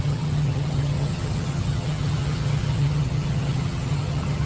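Steady low rumble with an even hiss underneath: outdoor background noise.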